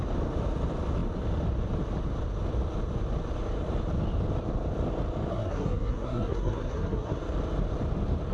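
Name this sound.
motorcycle engine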